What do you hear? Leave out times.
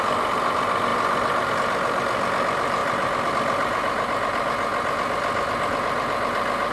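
White 6124 tractor's diesel engine idling steadily.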